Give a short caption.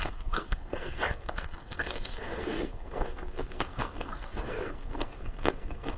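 Close-miked eating: crunching bites of a raw garlic clove and biting and chewing pan-fried pork buns (shengjian bao), a dense, irregular run of crisp crunches and chews.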